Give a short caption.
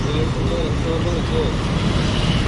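Steady rumble of passing road traffic.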